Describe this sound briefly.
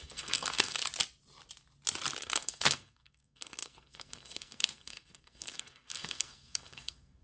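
A cardboard mailer box being opened and unpacked by hand: tearing and crinkling of packing tape, tissue paper and clear plastic sleeves, in uneven bursts with short pauses.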